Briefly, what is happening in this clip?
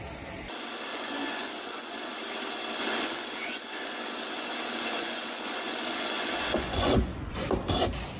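Veritas skew block plane shaving laminated walnut-and-maple veneer splines flush with the sides of a curly maple box.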